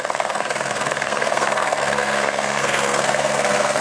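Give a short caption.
Turbine helicopter hovering and manoeuvring low overhead: steady rotor and engine noise.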